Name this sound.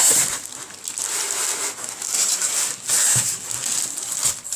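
plastic wrap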